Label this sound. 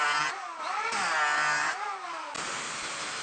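power tools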